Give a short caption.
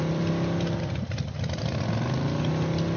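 Small motorcycle engine starting up and pulling away, its pitch climbing and dropping back several times as it accelerates through the gears.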